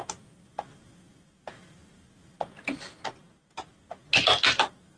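Sparse, quiet clicks of a computer mouse and keyboard, then a quick run of louder key presses about four and a half seconds in.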